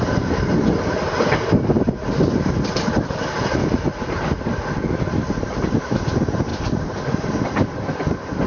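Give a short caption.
Seaton Tramway electric tram running along its track, heard from the open upper deck: a steady rumble of wheels on rail with scattered clicks and a steady whine.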